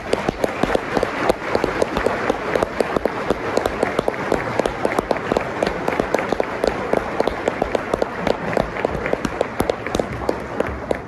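Audience applauding, with one pair of hands clapping close by, loud and sharp above the rest. The applause dies away near the end.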